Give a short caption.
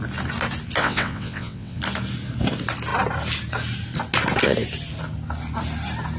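Folding stock of a spring airsoft KAC PDW replica being unfolded and handled.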